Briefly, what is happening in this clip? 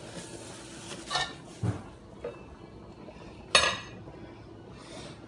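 Metal pot lids clanking against the cooking pots several times.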